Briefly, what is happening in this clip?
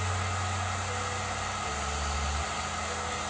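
Black+Decker heat gun running on its lowest fan speed, a steady rush of blown air, as it heats a laptop chipset for reflow soldering.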